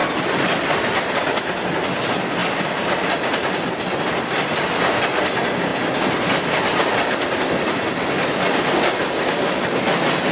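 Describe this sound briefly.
A mixed freight train's cars rolling steadily past at close range: the loud, even noise of steel wheels on rail, with repeated clacks as the wheels cross the rail joints.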